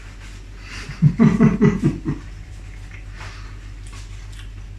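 A man with a mouthful of food makes a quick run of about six short, muffled 'mm' sounds of enjoyment about a second in. Otherwise only a low steady hum.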